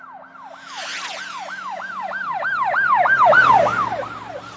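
Siren in a fast yelp pattern, its pitch sweeping up and down about three times a second, typical of a police siren. It grows louder to a peak about three seconds in, then fades.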